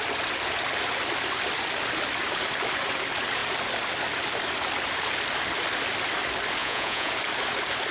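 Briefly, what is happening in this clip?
Backyard garden waterfall running, a steady splash and rush of falling water.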